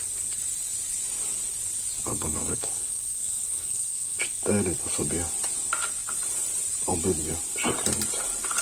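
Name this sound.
torque wrench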